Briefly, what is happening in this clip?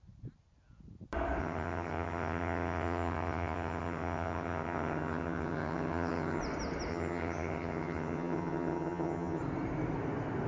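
Steady rumble of a jet airliner high overhead, heard from the ground.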